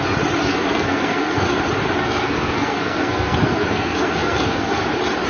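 Scissors cutting through stiff buckram: a string of short, faint snips, over a steady background whir like a fan.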